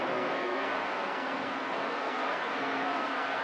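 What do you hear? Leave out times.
CB radio receiver giving out a hiss of static, with faint, garbled voices of distant stations coming and going through it: long-distance skip reception.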